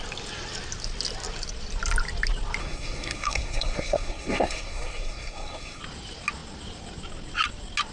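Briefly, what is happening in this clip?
Scattered sharp clicks and light clinks, as of small hard objects being handled, with some water sounds.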